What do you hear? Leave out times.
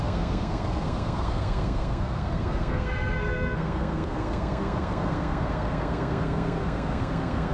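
Steady, dense road and traffic noise heard from a bicycle riding in the rain.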